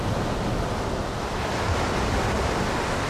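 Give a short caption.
North Sea surf breaking on a beach.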